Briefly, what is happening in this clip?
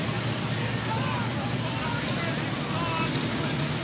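Steady low drone of idling vehicle engines, with indistinct voices of people talking.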